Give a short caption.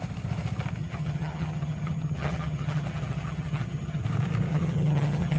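Steady low motor hum with a fast even pulse, like a small engine running, under faint dry rustling of cornbread stuffing crumbs pouring from a cardboard box.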